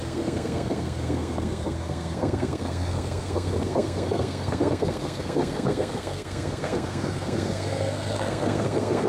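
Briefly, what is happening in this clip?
Light single-engine propeller airplane's engine running at low power with a steady drone while it taxis.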